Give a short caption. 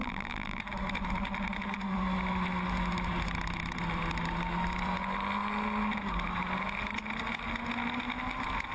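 2006 Yamaha YZF-R1 SP's inline-four engine at track speed, heard from the bike's onboard camera under steady wind rush.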